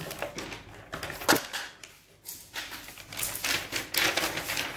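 Sheets of notebook paper being handled and turned over, rustling, with one sharp knock about one and a half seconds in.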